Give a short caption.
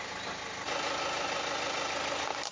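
A car tyre rolling slowly over plastic toys and crushing them.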